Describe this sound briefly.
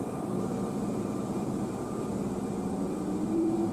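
Keihan 6000 series electric train pulling in along the platform and braking.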